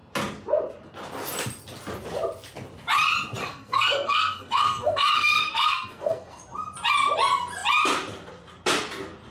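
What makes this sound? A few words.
dog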